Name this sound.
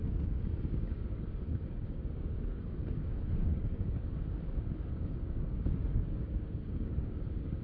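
scooter engine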